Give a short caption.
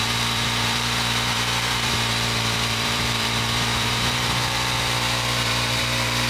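KTM 640 single-cylinder four-stroke engine held at steady high revs in a stationary burnout, the rear tyre spinning on concrete and smoking. The pitch wavers only slightly as the throttle is held open.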